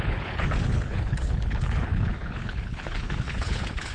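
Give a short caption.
Mountain bike riding fast down a dirt trail, heard from a helmet camera: wind buffeting the microphone with a steady low rumble, and the bike clattering and knocking over bumps.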